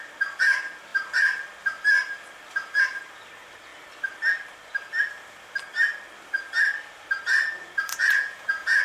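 Indian ringneck parakeet giving short, high calls over and over at a steady pace, about one every two-thirds of a second, with a pause of about a second near the middle.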